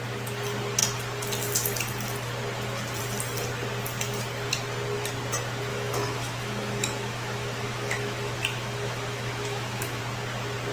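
Wet mouth sounds of someone eating fried fish with the fingers: chewing and lip smacks with scattered small clicks, over a steady low hum.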